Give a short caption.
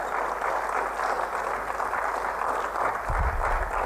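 Audience applauding: many hands clapping in a steady patter.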